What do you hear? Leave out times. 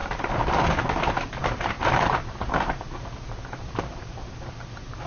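Doritos chip bag crinkling in several irregular bursts as a hand rummages inside it for chips.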